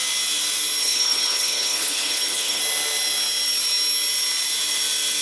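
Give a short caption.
Radio-controlled model helicopter running at steady speed: a constant high-pitched whine from its motor and spinning rotor.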